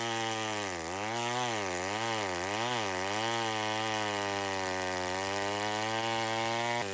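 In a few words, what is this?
chainsaw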